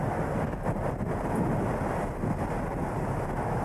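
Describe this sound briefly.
Gusty wind buffeting the microphone, with the twin turboprop engines of a taxiing Beechcraft King Air 200 running beneath it.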